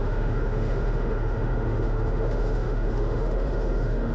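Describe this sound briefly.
Race boat's outboard engine running steadily at a constant pitch, heard loud from inside the cockpit.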